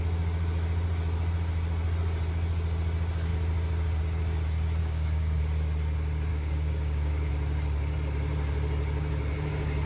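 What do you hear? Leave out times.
Mack DM water truck's diesel engine running steadily under way, heard from inside the cab as a deep drone.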